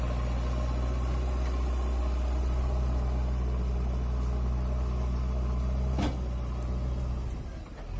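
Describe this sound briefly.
JCB 3DX backhoe loader's diesel engine running under load as the machine works into a sand pile.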